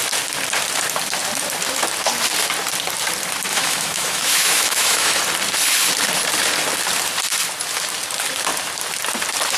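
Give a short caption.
Nylon tent fabric rustling and swishing as it is pulled into shape, with dry fallen leaves crackling underfoot.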